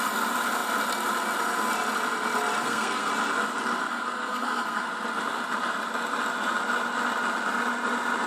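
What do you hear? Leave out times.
Manual vertical milling machine running steadily.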